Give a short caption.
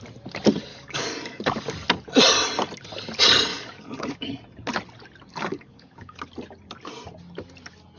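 Rowboat on open water: a steady run of irregular knocks and clicks.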